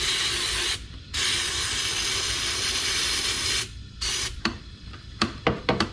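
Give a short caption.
Aerosol starter fluid sprayed into the intake of an engine that won't start, to test whether it is short of fuel. It comes as four hisses in a row.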